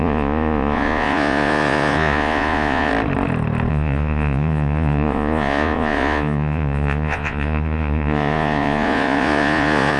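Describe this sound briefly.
Suzuki DR-Z400S bored out to 440, a single-cylinder four-stroke with a full Yoshimura off-road exhaust, being ridden hard off road. The engine revs up and drops back over and over as the throttle is opened and closed and gears are changed.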